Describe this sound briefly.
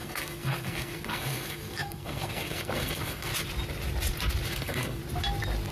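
Large taro leaves rustling and crinkling as they are lifted and folded by hand over a steel bowl, a patter of small clicks and crackles.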